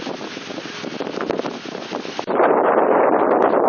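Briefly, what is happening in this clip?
Outdoor ambience with wind noise on the microphone.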